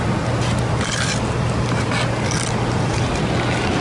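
A small trowel working thick black roofing adhesive onto a rubber membrane: a few short, faint scrapes and smears about one and two seconds in. A steady low hum runs underneath.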